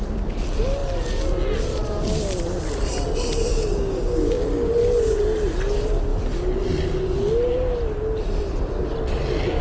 Unnamed Road, Louth, UK - grey seal soundscape ...
grey seal soundscape ... generally females and pups ... parabolic ... bird calls ... skylark ... starling ... pied wagtail ... pipit ... all sorts of background noise ...